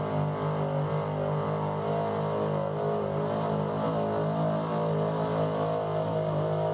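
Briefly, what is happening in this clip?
Ford F-series pickup truck's engine at full throttle, pulling a heavy weight-transfer sled.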